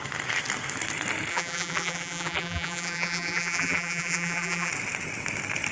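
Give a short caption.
Onions and spice paste frying in mustard oil in a metal karahi: a steady low sizzle with many small crackling pops.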